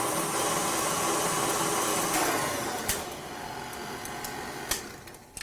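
KitchenAid Artisan stand mixer running with its wire whisk, beating liquid cheesecake batter. About two seconds in the motor sound falls away and fades out as the mixer is turned down and off, with a couple of sharp clicks.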